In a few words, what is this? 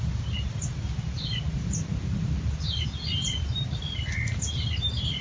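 bird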